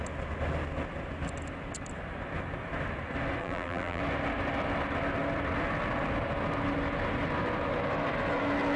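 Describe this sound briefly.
The six Ivchenko-Progress D-18T turbofan engines of an Antonov An-225 Mriya at takeoff power during its takeoff roll.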